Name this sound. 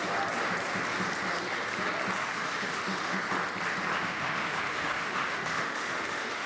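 audience applause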